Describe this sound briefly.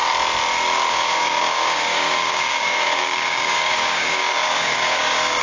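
Cordless jigsaw cutting through a softwood timber beam.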